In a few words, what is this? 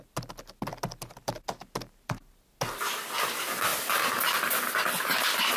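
dog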